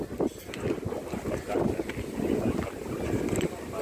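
Wind buffeting the phone's microphone in uneven gusts, with a single sharp click about three and a half seconds in.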